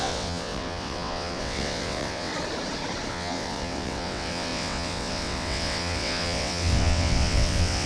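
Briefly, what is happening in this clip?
Ocean surf breaking and washing up a sandy beach, a steady rushing hiss.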